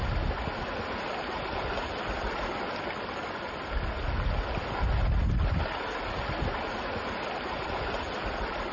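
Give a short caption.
Shallow waterfall running in a thin sheet over rock, a steady rushing splash.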